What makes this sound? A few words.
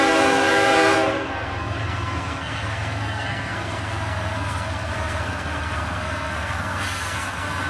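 train horn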